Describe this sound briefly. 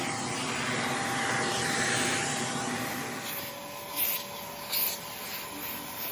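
Armor All vacuum running, its suction sucking air through a hose and crevice nozzle worked along the truck's door sill and floor mat.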